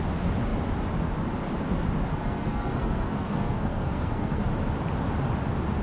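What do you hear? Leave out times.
Downtown street traffic noise: a steady rumble of passing cars.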